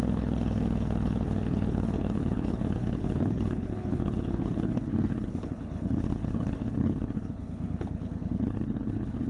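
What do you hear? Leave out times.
Triumph Scrambler 1200 XC's parallel-twin engine, raw and close.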